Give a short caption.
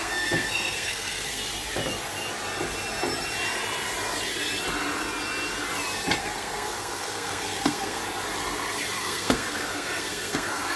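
Canister vacuum cleaner running steadily as its floor head is pushed over carpet, with a few sharp knocks scattered through.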